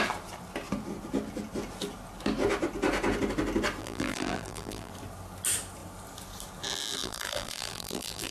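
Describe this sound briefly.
Fingers and nails handling and rubbing down a vinyl decal on an acrylic keychain blank.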